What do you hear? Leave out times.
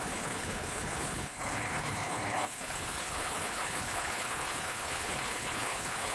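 CKE 18-inch, 185-watt exhaust fan running: a steady motor hum with a rushing of air.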